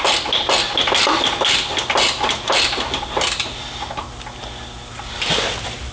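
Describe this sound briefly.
Hand ratchet clicking in quick runs as a starter mounting bolt is backed out, with metal tools clinking.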